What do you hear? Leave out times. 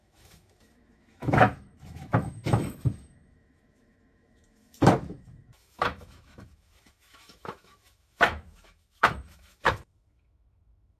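Pieces of split firewood knocking and clattering together as they are gathered by hand from a woodpile, in irregular sharp wooden knocks.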